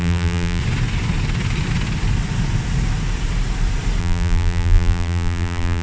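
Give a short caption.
Automatic car wash heard from inside the car.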